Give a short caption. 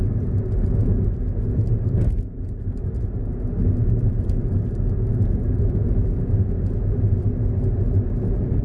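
Car driving along a highway: a steady low rumble of engine and road noise, with a few brief dips in level.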